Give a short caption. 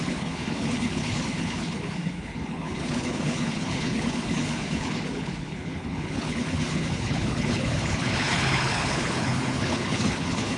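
Passenger train coaches rolling past close by: a steady rumble of wheels on rail.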